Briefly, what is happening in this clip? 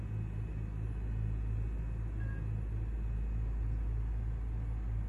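Diesel engines of a Cat AP655D tracked asphalt paver and a tipped dump truck running steadily under load, a loud, deep low rumble.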